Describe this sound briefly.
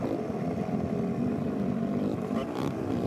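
Several off-road dirt bikes running along a trail, their engine notes rising and falling with the throttle.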